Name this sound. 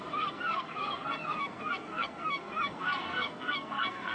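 bird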